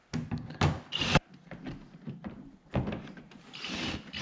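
Cordless drill-driver run in a few short bursts, driving screws into the plastic under-panel beneath a car's front bumper; bursts in the first second and a half, then more near the end.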